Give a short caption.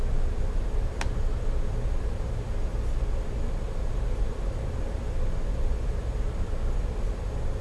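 A few scattered key and trackpad clicks on a MacBook Pro, over a steady low rumble with a faint hum.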